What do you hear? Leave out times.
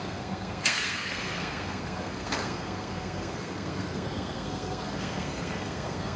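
Steady electrical hum and hiss of TIG welding on a large steel pipe joint, in a big echoing shop.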